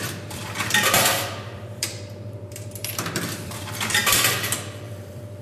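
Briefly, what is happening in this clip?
Coca-Cola can vending machine vending a drink over its steady hum: two short clatters early on.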